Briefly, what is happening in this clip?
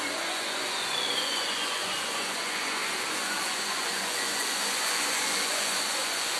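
Model trains running around the display's tracks, a steady, even whirring rumble.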